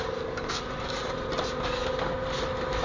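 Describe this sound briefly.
Double-spiral ribbon mixer driven by a 5 hp three-phase gear motor, running under a 350 kg load of wet sand and soil. A steady motor hum over heavy churning noise with irregular knocks, loud because the rough sand and soil carry debris and gravel.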